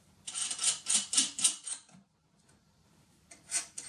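Rapid clicking and rattling of small metal parts on an FLSUN S resin 3D printer, worked by hand at its screws. It comes in two spells: one from about half a second in to two seconds, another starting near the end.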